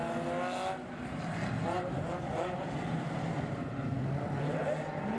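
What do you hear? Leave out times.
Several banger-racing cars' engines revving hard at once.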